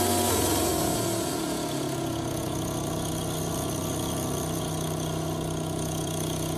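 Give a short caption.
1987 Wood-Mizer LT40 band sawmill finishing a cut through a maple log: the blade and engine run under load with a steady whine.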